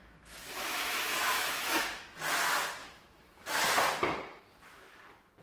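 Notched tile trowel scraping through tile adhesive on a concrete floor, combing it into ridges in about three long strokes. The scraping stops about four seconds in.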